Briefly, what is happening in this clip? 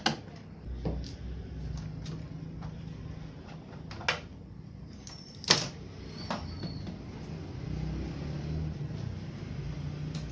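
Plastic back cover of an LED TV being unscrewed and lifted off: scattered clicks and knocks from the screwdriver, screws and plastic panel.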